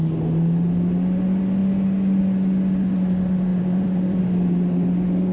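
Yamaha FXHO jet ski's four-stroke engine running at a steady cruising speed, a loud even drone whose pitch climbs slightly about half a second in and then holds.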